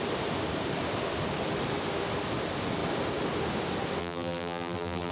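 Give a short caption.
Mountain stream rushing over rocks and small waterfalls, a steady rush of water.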